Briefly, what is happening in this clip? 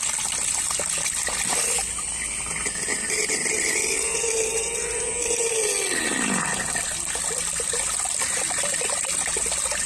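Homemade submersible water pump driven by a 555 DC motor running in a tub, its jet gushing and splashing steadily into the water.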